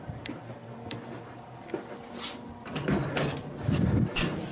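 Black metal mesh security screen door being unlocked and opened: a few sharp clicks, then a burst of latch clicks, knocks and rattling from about three seconds in.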